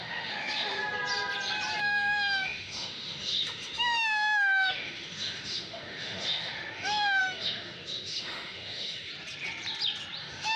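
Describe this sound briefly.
Street cats meowing, about four drawn-out calls that fall in pitch.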